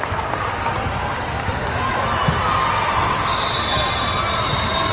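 Basketball bouncing on a gym floor during a game, with voices echoing in the hall. A steady high-pitched tone comes in a little past halfway.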